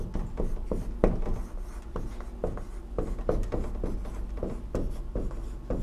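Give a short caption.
Dry-erase marker writing on a whiteboard: a quick run of short squeaky strokes and taps as words are written.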